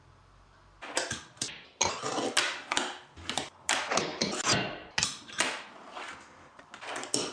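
A fingerboard being ridden: a quick run of sharp clacks as the small deck pops and lands, with short scrapes of the trucks and deck sliding and grinding along a homemade ledge and bank. It starts about a second in, after a quiet lull.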